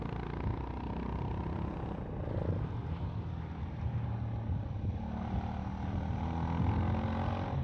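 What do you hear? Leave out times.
Honda CB350 H'ness single-cylinder engine heard through its stock exhaust while the bike is ridden.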